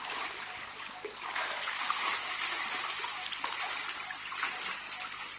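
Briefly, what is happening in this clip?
Water splashing softly as a person swims across a river pool.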